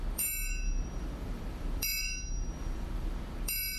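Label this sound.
triangle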